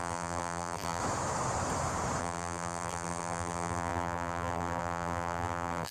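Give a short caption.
Steady outdoor background.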